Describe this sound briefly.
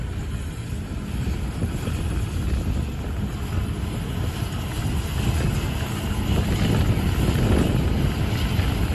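Combine harvester running steadily as it cuts wheat, a steady engine hum with a high whine from the machine. Heavy wind buffets the microphone throughout.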